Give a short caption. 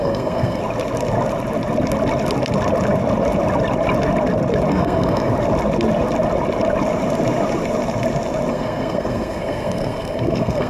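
Underwater sound on a scuba dive, heard through the camera's housing: a steady watery hiss with a few sharp clicks.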